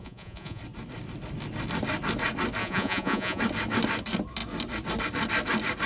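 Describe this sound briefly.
Rusty handsaw cutting through a wooden batten in steady back-and-forth strokes.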